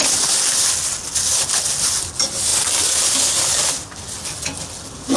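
Plastic bag and wrapping rustling and crinkling as pieces are pulled out of it, for about four seconds, then dying down. A short burst of voice comes just before the end.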